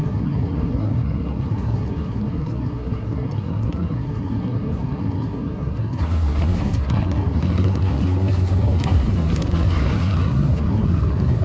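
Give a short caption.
Cabin noise of a Boeing 737 MAX 9 landing: a steady rush of air and engines.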